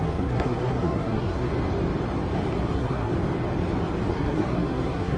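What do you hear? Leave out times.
Steady low engine drone from a passing container ship, with several held hum tones over a rumble.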